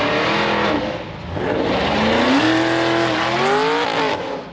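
Drag-race street car's engine revving hard as it pulls away, in two loud surges with a short dip about a second in. The pitch rises and falls with each surge, and the sound fades near the end.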